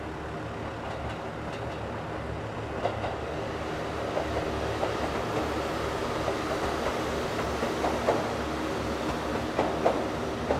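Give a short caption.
Diesel railcar engine running with a steady hum.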